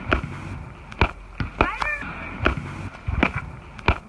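Six sharp leather smacks, a little under a second apart: a ball or fist pounded repeatedly into the pocket of a Rawlings leather baseball glove.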